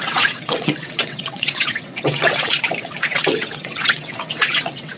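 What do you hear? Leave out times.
Two young ducks splashing and bathing in a water-filled utility sink: irregular small splashes and drips of water come and go throughout.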